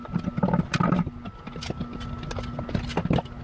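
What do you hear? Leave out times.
Irregular metallic clicks and knocks of hand tools and bolts being worked in a car's engine bay, over a faint steady hum.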